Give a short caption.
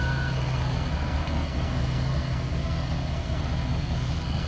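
Car engine idling with its two electric radiator fans running under thermostatic controller control: a steady, loud rush over a low hum.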